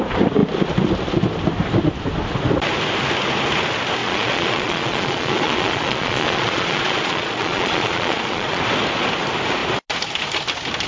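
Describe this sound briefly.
Heavy thunderstorm rain pelting down steadily and running off a roof canopy.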